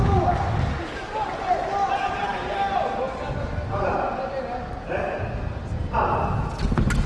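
Distant voices calling out in a large sports hall, with light footwork on the fencing piste and a few sharp clicks near the end.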